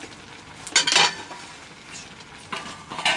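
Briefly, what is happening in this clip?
A wooden stick stirring food boiling in a metal pot over a wood fire, knocking now and then against the pot with sharp clicks over a steady hiss.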